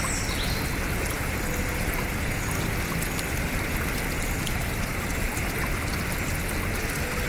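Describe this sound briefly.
Shallow rocky stream running over small cascades: a steady, even rush of water. Faint high bird chirps come through a few times.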